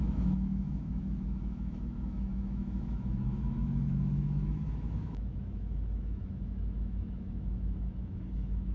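Boat diesel engines running: a heavy low rumble with a steady hum over it. The sound changes abruptly about five seconds in, and a steady low rumble carries on after that.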